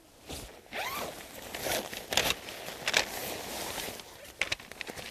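Zip on a nylon tent carry bag being pulled, with the bag's fabric rustling and scraping in a series of short strokes.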